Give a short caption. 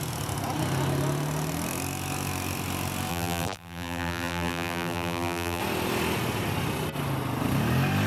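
Small engine of a child's quad ATV running and revving up and down as it is ridden.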